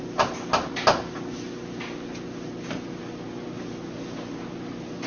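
Knuckles rapping on a wooden front door: three quick knocks about half a second to a second in, over a steady low hum. A few faint single taps follow.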